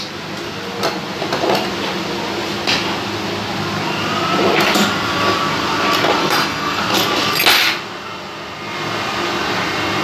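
Steel toenail nippers cutting into a thick, curled toenail: sharp snips and cracks at irregular intervals, the loudest one near seven and a half seconds in.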